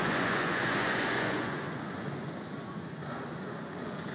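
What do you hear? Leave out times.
Several ATV engines revving together as the quads race off, echoing in a large indoor arena.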